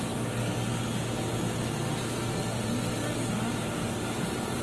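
Steady factory-floor machinery noise: a continuous even drone with a constant low hum and no separate strokes.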